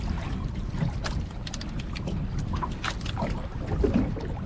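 Wind buffeting the microphone and choppy water moving around a small boat, with scattered light knocks.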